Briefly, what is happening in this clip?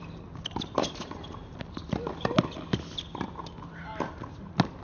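Tennis ball being struck by rackets and bouncing on a hard court: sharp pops at irregular intervals through a rally and the ball-bouncing before a serve.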